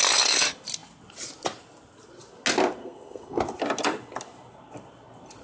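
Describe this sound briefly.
Hand tools clinking and knocking as they are handled.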